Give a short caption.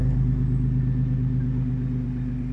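Off-road 4x4s driving slowly one after another along a gravel forest track, their engines running steadily.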